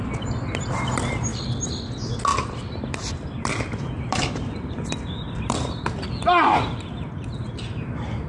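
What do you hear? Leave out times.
Pickleball rally.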